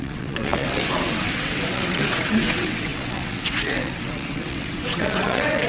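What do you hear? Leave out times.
Restaurant room tone: a steady low hum with faint, indistinct voices in the background.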